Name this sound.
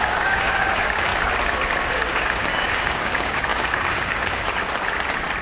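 applause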